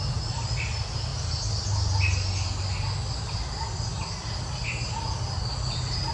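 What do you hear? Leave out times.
Steady chorus of insects chirping high and continuously.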